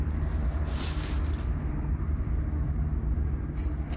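Kubey 269 knife blade shaving fine curls off a eucalyptus stick to make a feather stick: a scraping stroke about a second in and a few sharp clicks near the end, over a steady low hum.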